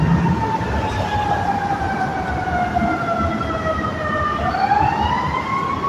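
Emergency-vehicle siren wailing, its pitch sliding slowly down for about four seconds and then sweeping quickly back up near the end, over a low rumble of street noise.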